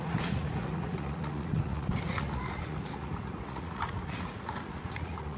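Irregular light clicks and knocks scattered over a steady low hum, typical of hard surfaces being struck or rolled over outdoors.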